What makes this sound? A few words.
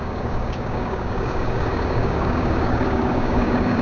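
tractor engine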